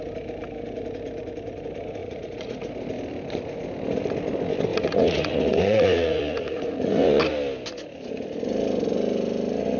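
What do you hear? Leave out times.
Motorcycle engine revving up and down over and over, the pitch wavering with each blip of the throttle.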